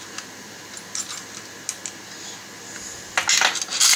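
Light clicks and rattles from an RCBS hand priming tool and its plastic primer tray, with small rifle primers inside, being handled. A few faint ticks are followed by a quick run of sharper clicks about three and a half seconds in.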